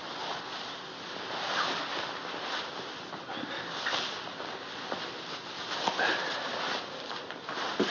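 Clothing rustling as a jacket is pulled off someone's arms, in a run of uneven swishes and small scuffs. The loudest swish of fabric comes near the end.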